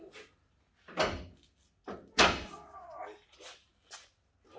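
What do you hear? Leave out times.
Metal clanks and knocks of steel suspension parts and tools being worked at a pickup truck's rear axle and leaf-spring hardware.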